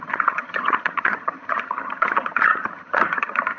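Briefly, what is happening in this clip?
Slime being pressed and kneaded by hand.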